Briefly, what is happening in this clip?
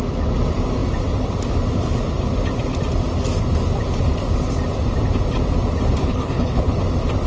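Side-by-side UTV driving on a rough dirt trail: its engine running steadily under the rumble of tyres and chassis over the uneven ground.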